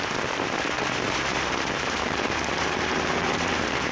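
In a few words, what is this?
rain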